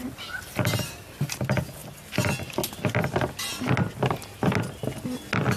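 Hands kneading flour dough in an aluminium bowl: irregular thuds and slaps, about two a second, as the dough is pressed and turned against the bowl.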